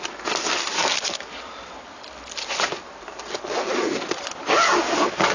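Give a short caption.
Zipper on a fabric tool bag being pulled along in several separate runs.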